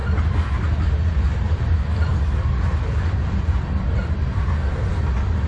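Freight train's covered hopper cars rolling past close by: a steady rumble of steel wheels on the rails.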